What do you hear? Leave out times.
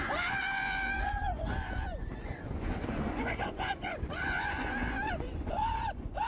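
Roller coaster riders screaming in a series of long held yells, over a steady low roar of wind rushing across the microphone as the train runs the track.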